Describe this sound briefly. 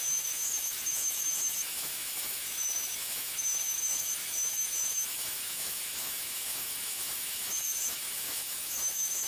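CNC router spindle running at high speed as a 1/4 inch two-flute end mill cuts Baltic birch plywood on a roughing pocketing pass, with a steady hiss. A high whine comes and goes in short stretches as the bit cuts.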